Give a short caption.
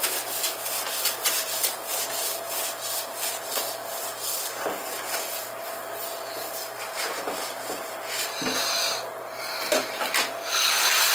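Cloth wiping the top of a small fridge in many quick rubbing strokes.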